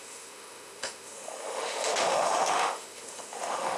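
A sharp click about a second in as the release mechanism lets go, then a rubber-band-powered car on CD wheels rolling across a wooden floor for about a second and a half.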